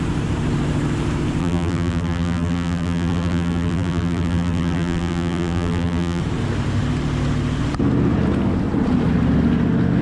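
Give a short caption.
Toyota LandCruiser 76 Series engine running while driving.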